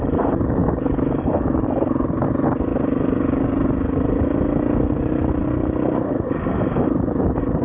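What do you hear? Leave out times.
SWM RS500R single-cylinder enduro motorcycle being ridden off-road, its engine running under dense, rough noise.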